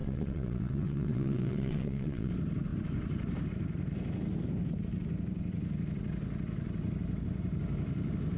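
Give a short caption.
Motorcycle engine running steadily while riding.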